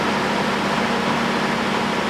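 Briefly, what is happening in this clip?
Large 500 kVA diesel generator set running steadily under test, a loud, even machine drone with fixed hum tones.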